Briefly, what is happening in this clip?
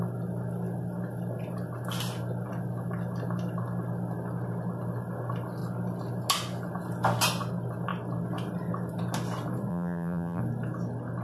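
A metal ladle and spoon clinking and scraping against an aluminium pot while soup is stirred, with liquid sloshing. The sharp clinks come now and then.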